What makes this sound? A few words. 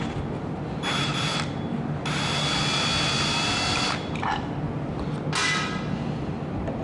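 cordless drill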